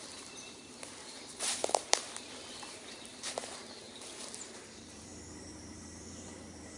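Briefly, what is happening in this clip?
Outdoor woodland ambience: a steady high insect buzz, with birds calling in short repeated trills.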